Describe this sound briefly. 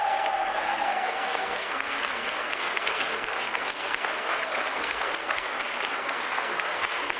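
A group of people clapping steadily in applause.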